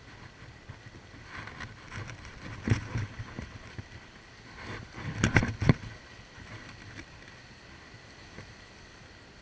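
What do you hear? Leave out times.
Sea washing over shoreline rocks.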